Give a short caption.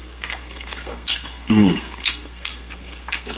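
Close-miked biting and chewing of soft Dungeness crab shell, with sharp cracks and crunches scattered through.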